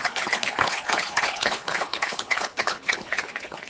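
Audience applause: many people clapping steadily, with faint voices underneath.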